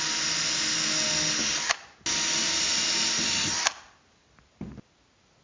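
Cordless drill running at a steady speed, pre-drilling a pilot hole into a wooden stud through the aluminium channel's countersunk mounting hole. It stops briefly about two seconds in, runs again, and stops just before four seconds, followed by a faint knock about a second later.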